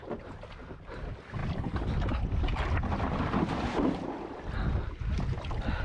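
Water splashing and sloshing around a kayak, with wind buffeting the microphone in a low rumble from about one and a half seconds in.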